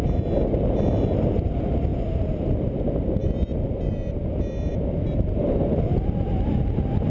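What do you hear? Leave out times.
Airflow buffeting the camera microphone of a paraglider in flight: a loud, steady, low rumble of wind noise.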